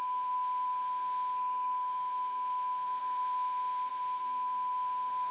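A steady, unbroken pure beep tone held for more than five seconds: an editing bleep laid over the aircraft crew's intercom audio to blank out what was said.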